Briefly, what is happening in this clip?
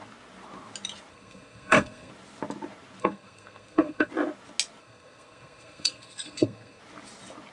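Scattered clicks, clinks and knocks of metal splicing fids being handled against each other and the wooden tabletop.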